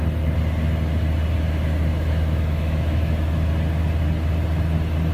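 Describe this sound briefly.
SOCATA TB200's four-cylinder Lycoming piston engine and propeller running steadily, heard from inside the cockpit on approach to land.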